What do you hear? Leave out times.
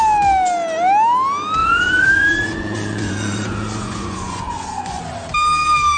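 Fire apparatus siren wailing, sweeping down, up and slowly down again in pitch.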